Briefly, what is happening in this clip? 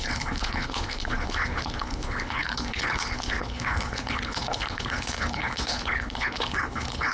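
A Chihuahua gnawing and crunching a crispy air-dried duck knee-joint treat, with a steady run of irregular crackling crunches.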